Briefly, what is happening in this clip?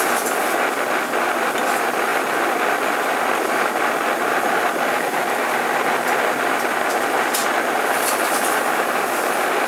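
A hand file rasps in strokes across a steel awl blank clamped in a wooden jig.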